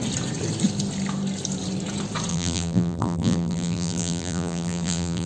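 Kitchen tap running in a steady stream into a stainless steel sink while hands rub and rinse peppers and leaves under it, with small splashes and clicks. A faint low hum runs underneath.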